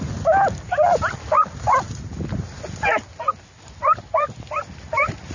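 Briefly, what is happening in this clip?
Beagles baying as they run a trail.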